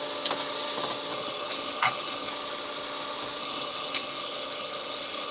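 Small benchtop lathe running with a steady hum of several fixed pitches, a few faint ticks, and one sharp click a little over one and a half seconds in.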